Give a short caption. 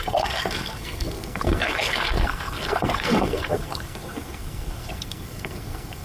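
Double-bladed kayak paddle strokes swishing and splashing through the water, in two runs of strokes with a quieter pause between them; the later strokes are louder.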